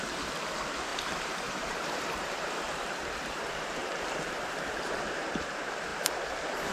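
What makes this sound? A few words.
river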